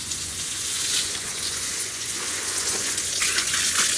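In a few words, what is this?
water spray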